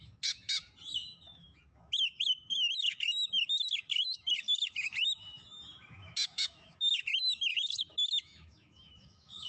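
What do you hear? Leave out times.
Oriental magpie-robin singing.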